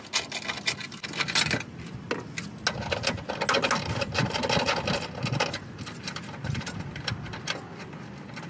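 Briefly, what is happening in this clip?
Irregular clicking, rattling and rustling of hand work in a car trunk: a socket ratchet on 10 mm fasteners and plastic trunk trim being handled and pulled loose.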